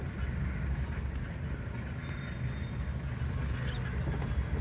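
A car's engine and tyres heard from inside the cabin while driving slowly: a steady low rumble that grows a little louder near the end.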